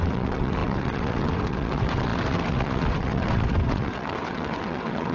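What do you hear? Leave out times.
Heavy rain falling hard, a dense, steady hiss.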